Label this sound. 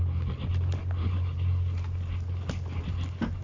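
mobility scooter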